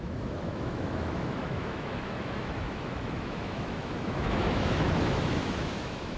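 Ocean surf washing up a sandy beach, swelling to its loudest about four and a half seconds in; the sound cuts off abruptly near the end.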